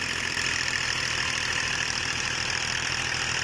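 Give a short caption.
Fiat 480 tractor's diesel engine running steadily under load, driving a thresher, with the thresher machinery running alongside it. The engine labours hard enough to shake the whole tractor, and the sound stays even without breaks.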